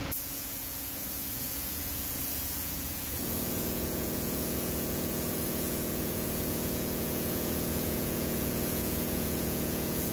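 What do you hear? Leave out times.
Air-fed paint spray gun hissing as paint is sprayed onto a bus's lower body panel.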